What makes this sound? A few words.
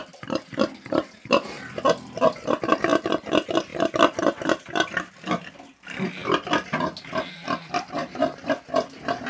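pig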